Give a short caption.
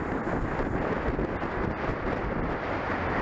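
Loud, steady wind buffeting on the microphone of a handlebar-mounted camera on a bicycle riding at speed, with road noise mixed in.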